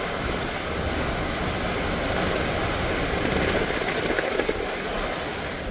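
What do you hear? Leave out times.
Hurricane wind and rain: a loud, continuous rush of storm noise with gusts buffeting the microphone, swelling and easing.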